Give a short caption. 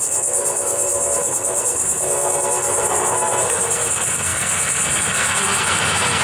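Insects buzz steadily with a fast high pulse.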